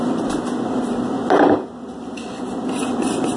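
A loud knock about a second in and a smaller one at the very end, from kitchen things being handled and set down, over a steady low background hum.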